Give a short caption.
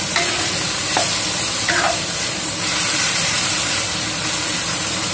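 Broccoli and chicken stir-frying with sauce in a stainless steel wok: a steady sizzle, with a spatula scraping and tapping the pan now and then.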